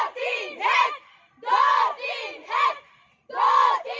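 Group of girl cadets shouting a short slogan in unison, three syllables each time, repeated three times about two seconds apart.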